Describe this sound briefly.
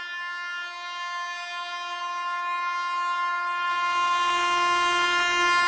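An Indian Railways electric locomotive's horn is held in one long steady blast as the train approaches at high speed, growing steadily louder.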